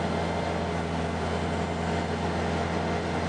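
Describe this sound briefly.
Kubota 3.3-litre four-cylinder diesel of a Bobcat T300 tracked skid steer running steadily.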